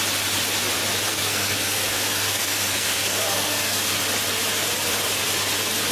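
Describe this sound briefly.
Animal feed extruder line running: a steady, even rushing machine noise with a constant low hum underneath.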